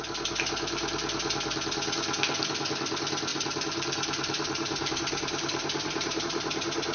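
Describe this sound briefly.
KMV vertical toy steam engine running steadily on live steam under load, driving a belt-driven paddle fan: a fast, even mechanical beat with a steady hum.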